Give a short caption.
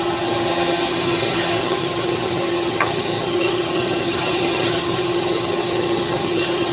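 A cordless drill-driver runs in a few short bursts, driving a screw into the sled's fence.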